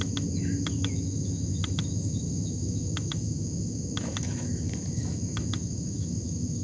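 Steady high-pitched insect chorus of summer crickets or cicadas buzzing without a break, over a low steady hum, with a few short light clicks scattered through.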